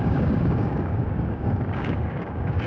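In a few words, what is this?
wind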